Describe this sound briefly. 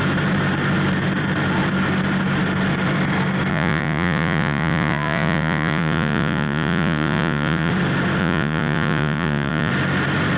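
Cessna 172R's four-cylinder Lycoming engine and propeller droning steadily in flight, heard loud from inside the cabin.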